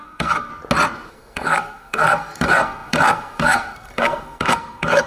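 Hand file being drawn in short, regular strokes, about two a second, across the electrode tip of a resistance spot-welding gun. The tip is being dressed back to a domed cap about 5 mm across because the electrodes widen with constant welding.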